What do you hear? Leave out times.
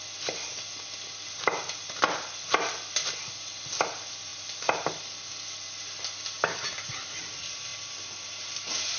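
Kitchen knife chopping a shallot on a bamboo cutting board.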